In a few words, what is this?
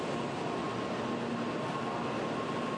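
train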